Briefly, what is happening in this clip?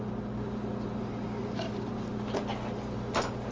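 Steady low room hum.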